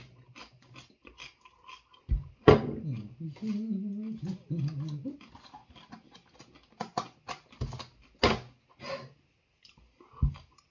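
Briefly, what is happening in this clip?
A person crunching and chewing a crisp spicy chip.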